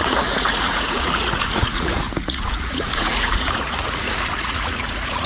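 Steady wash of sea water against shore rocks, with wind rumbling on the microphone and a few small clicks.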